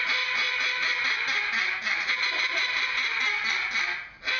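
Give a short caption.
Hand-held duck call blown in a contest routine.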